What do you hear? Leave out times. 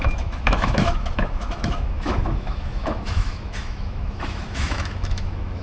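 Irregular mechanical clicking and clanking, over the low buffeting of wind on the microphone.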